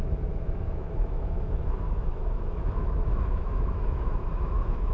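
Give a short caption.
Motorcycle ridden slowly along a paved road: a steady, loud low rumble of engine and road noise.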